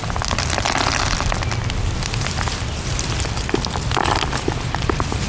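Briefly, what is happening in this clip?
A daylily clump being pulled apart by hand.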